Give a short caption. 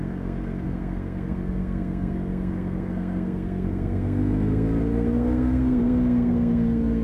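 Yamaha YZF-R3's parallel-twin engine through an unbaffled Akrapovic carbon slip-on exhaust, ridden on the road in a lower gear at higher revs than usual. It holds a steady note.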